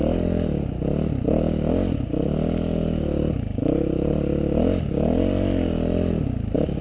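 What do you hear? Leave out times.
KTM off-road motorcycle engine being ridden hard, revving up and down over and over, its pitch rising and falling with the throttle and briefly dropping off several times.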